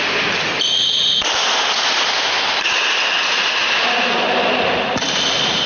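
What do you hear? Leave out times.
Basque pelota rally: the ball cracks off wooden paletas and the walls again and again, each strike ringing out in a large hall.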